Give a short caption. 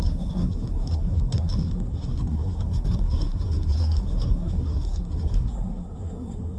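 A road vehicle driving: a loud, steady low rumble of engine and road noise.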